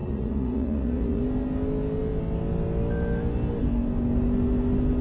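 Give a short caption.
Lexus RC F's 5.0-litre V8 under full acceleration, heard from inside the cabin.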